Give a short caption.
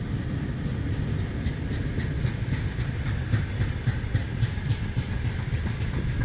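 Train rolling past over a steady low rumble, its wheels clicking over rail joints.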